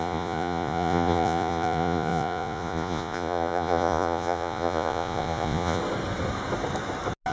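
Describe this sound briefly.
Izuhakone Railway Sundu Line electric commuter train running along the track, wheels clacking over the rail joints.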